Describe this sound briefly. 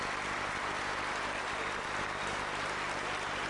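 Large audience applauding steadily, a dense, even clatter of many hands.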